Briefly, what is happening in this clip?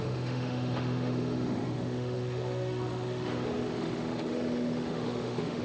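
Steady mechanical hum with several slightly wavering tones, like a running motor, with faint clicks scattered through it.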